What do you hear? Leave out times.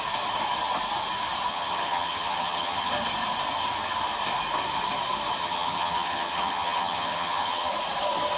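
Sawmill band saw running steadily: a continuous whirring hiss with a few steady tones over it.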